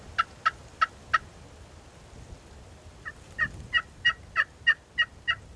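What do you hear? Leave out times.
Turkey yelping.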